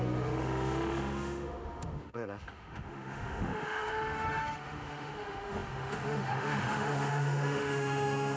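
Rally car engines revving hard and rising in pitch as the cars accelerate out of tight bends and pass by. About two seconds in, the sound breaks off and a small first-generation Fiat Panda rally car is heard, its engine climbing through the revs as it comes through the corner and pulls away.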